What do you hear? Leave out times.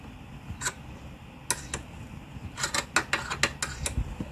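Irregular light clicks and clacks, a few louder than the rest, as the tire tool holding the bead is slowly worked and released, over a low steady hum.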